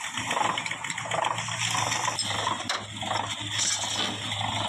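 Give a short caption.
Steel pipe mould on a wheeled rail trolley being pushed into place, with metal clanking and rattling over a steady din of machinery.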